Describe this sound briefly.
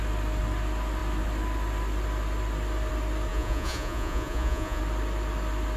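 Kale harvester machinery running with a steady low mechanical hum and drone, with a few faint ticks.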